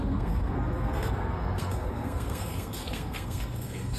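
Footsteps on a concrete walkway, faint and irregular, over a low steady rumble from the phone being carried while walking.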